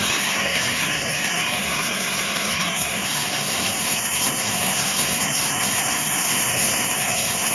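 Band sawmill running steadily, its blade cutting lengthwise through a log as the carriage feeds it past. The machine noise is continuous and even throughout.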